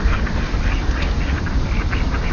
Johannes Kepler Universität Linz, Linz, Österreich - teich
universität linz, teich